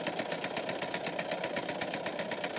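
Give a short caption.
Toy washing machine's small electric motor spinning the drum.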